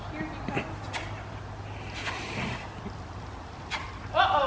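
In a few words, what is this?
voices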